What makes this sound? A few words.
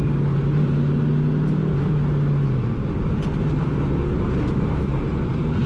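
race truck engine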